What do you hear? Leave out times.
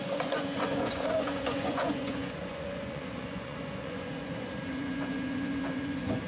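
Excavator engine working under load with a steady whine as its arm levers a tipped-over dump truck back onto its wheels.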